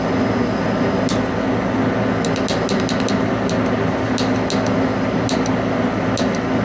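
Push buttons on an OnStep handheld controller clicking under a thumb while scrolling a star list. There are about seventeen irregular clicks, with a quick run of them about two and a half seconds in, over a faint steady hum.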